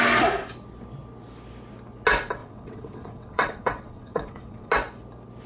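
KitchenAid stand mixer running with its paddle, switched off about half a second in. Then a spatula clacks sharply against a small ceramic bowl five times as dried dates and figs are scraped out into the mixer's steel bowl.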